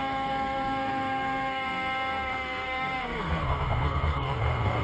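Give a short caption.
IAME X30 125cc two-stroke kart engine at racing speed, heard from on board. Its pitch climbs and holds high.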